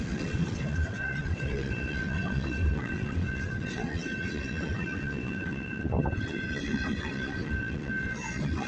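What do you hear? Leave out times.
Mixed-freight train cars rolling past on the rails with a steady rumble, with a steady high-pitched wheel squeal over it.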